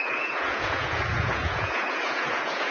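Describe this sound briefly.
Audience applauding steadily, a dense even clapping that interrupts a speech from the podium.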